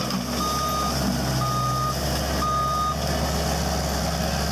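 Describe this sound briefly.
Cat 299C compact track loader with a Brown Brontosaurus forestry mower head, its diesel engine and hydraulic mower running steadily under load with a high whine over it while it grinds down brush. Its backup alarm beeps in three runs of short, evenly spaced beeps as the machine reverses.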